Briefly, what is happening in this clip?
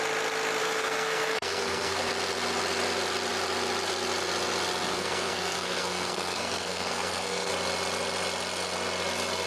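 Brand-new Case IH P85 four-cylinder diesel irrigation engine running steadily under load as it drives its irrigation well pump, with a strong steady tone.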